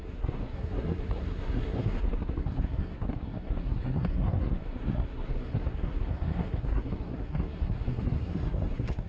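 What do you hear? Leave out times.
Heavy wind buffeting the microphone on a moving motorcycle, a steady loud rumble. The Honda Innova's small single-cylinder four-stroke engine runs faintly beneath it as the bike climbs.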